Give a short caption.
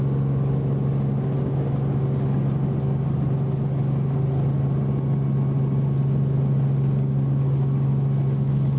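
Robinson R44 helicopter's piston engine and rotors heard from inside the cabin, a loud, steady drone with a strong low hum, as the helicopter lifts off and climbs.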